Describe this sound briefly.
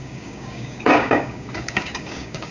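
Clicks and knocks of small items being handled and set down on a workbench, chiefly a small clear jar of soldering-tip cleaner and its screw lid. About eight short knocks.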